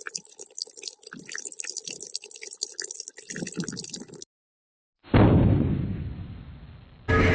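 Irregular small clicks and drip-like crackle, cut off abruptly by a moment of dead silence. Then a sudden loud boom that dies away over about two seconds, and near the end a loud steady horn-like tone over a heavy rumble.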